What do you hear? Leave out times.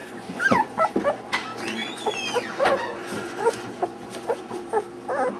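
Yellow Labrador retriever puppies, about a week old, squeaking and whimpering.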